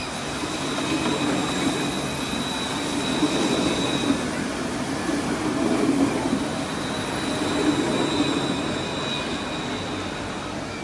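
A low-floor tram passing close by on street track, its wheels and running gear rumbling as it goes past, with a thin high squeal from the wheels on the curve for long stretches. A short bright ding sounds right at the start.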